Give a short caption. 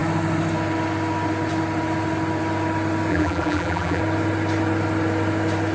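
Panasonic convection microwave oven running on its microwave function at full power (P100): a steady hum, settling in pitch just after it starts.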